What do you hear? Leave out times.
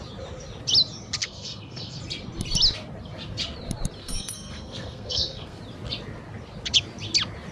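A flock of Eurasian tree sparrows chirping while they feed.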